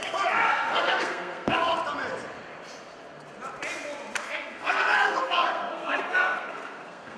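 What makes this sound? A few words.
fight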